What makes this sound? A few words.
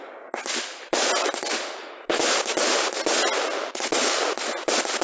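fireworks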